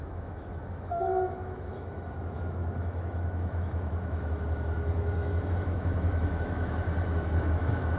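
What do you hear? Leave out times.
Renfe class 333 diesel-electric locomotive 333.342 running on the yard tracks.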